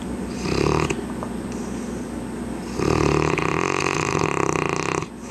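Mastiff snoring in deep sleep: a short snore about half a second in, then a long, loud, fluttering snore from about two and a half seconds in that lasts a little over two seconds.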